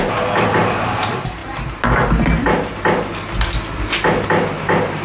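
Glasses set down on a wooden bar counter: a sharp knock about two seconds in, followed by several lighter clinks and knocks.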